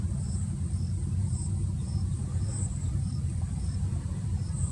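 Fishing boat's inboard engine running steadily, a low, even rumble, with faint high ticks repeating evenly a little under twice a second.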